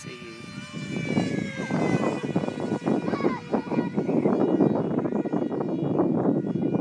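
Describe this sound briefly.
A foam RC jet's Super Mega Jet electric motor and 7x5 propeller whining as the plane makes a pass.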